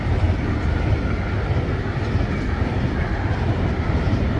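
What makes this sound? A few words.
freight train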